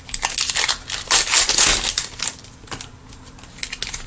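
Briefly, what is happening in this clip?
Plastic trading-card pack wrappers being crinkled and torn open by hand, with cards handled between them.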